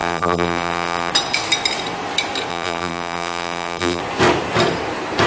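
Scattered light metallic clinks and knocks of metal parts being handled as an ultrasonic welding horn is threaded by hand onto the machine's stack.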